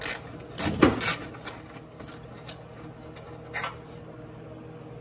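A 3/8-inch ratcheting thumb drive clicking irregularly as it turns out an 8 mm bolt on a fog light housing, over a faint steady hum.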